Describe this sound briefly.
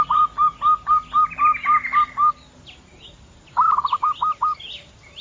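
Zebra doves (perkutut), male and female, calling back and forth.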